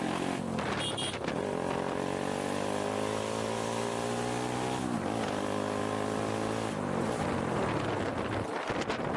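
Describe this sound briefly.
Motorcycle engine under way.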